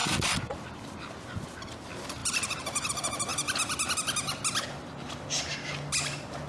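Beagle puppy barking and yelping. There are a few loud barks at the start, then a rapid run of high-pitched yelps from about two to four and a half seconds in.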